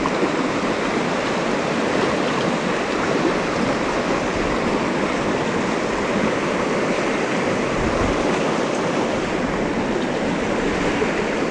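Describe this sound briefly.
Steady rush of a shallow, rocky river riffle flowing over ledges and stones, with wind rumbling irregularly on the microphone.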